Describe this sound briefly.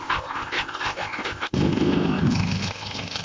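A truck's diesel engine idling with a low, regular throb.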